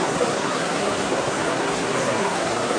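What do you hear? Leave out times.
The Ursul, a mountain river, rushing steadily.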